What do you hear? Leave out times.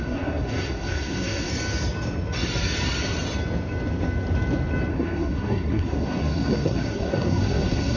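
Freight train cars rolling steadily past, a continuous rumble from the wheels on the rails with a high steady wheel squeal over it.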